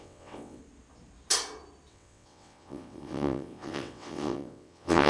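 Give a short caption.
A series of sharp metallic clunks and knocks, some ringing briefly or creaking, from a steel Land Rover Series 3 chassis and the jacks straining it on a straightening table as the twist is worked out of it.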